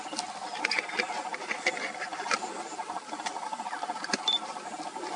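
Grassland ambience: a steady, rapidly pulsing trill from a background wildlife chorus, with scattered sharp clicks and a few short chirps about a half to one and a half seconds in.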